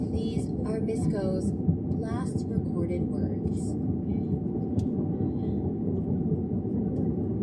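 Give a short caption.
Steady low rumble of a vehicle's engine and tyres heard from inside the cab at motorway speed.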